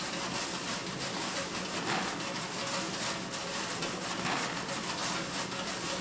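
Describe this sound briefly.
A mass of hard menthol candies rattling and rubbing against one another as they are tumbled by machine, a steady dense clatter.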